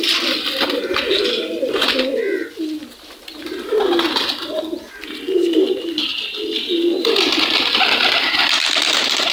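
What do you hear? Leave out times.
A flock of domestic pigeons cooing over and over, with a few short higher chirps.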